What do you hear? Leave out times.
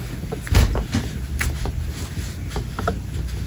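Handling noise as a posable plush toy is set down and balanced to stand.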